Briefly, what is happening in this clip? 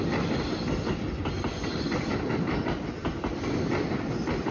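Electric commuter train running past over the station's tracks and points, its wheels clacking rhythmically on rail joints, with some wheel squeal.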